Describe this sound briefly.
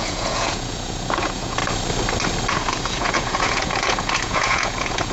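Pet rats scrabbling and rustling in wood-pellet bedding and cardboard egg cartons.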